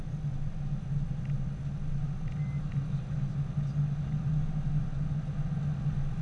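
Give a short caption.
Steady low drone of a car's engine and tyres at highway speed, heard from inside the cabin.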